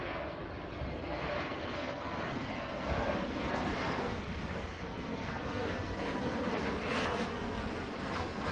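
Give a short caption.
Embraer regional jet passing low overhead on landing approach with its gear down.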